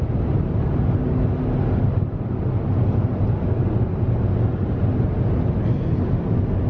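Steady road and engine rumble heard inside the cabin of a moving car, with a faint steady hum under it.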